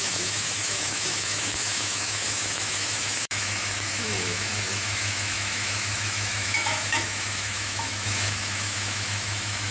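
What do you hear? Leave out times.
Bacon strips sizzling in hot olive oil in a stainless frying pan, stirred with a metal slotted spatula that gives a few light taps against the pan.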